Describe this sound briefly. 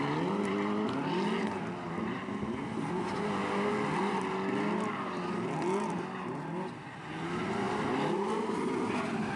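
Small hatchback competition car's engine revving hard, its pitch climbing and dropping again and again as it is driven flat out around a gymkhana course, with tyre squeal as it slides through the turns.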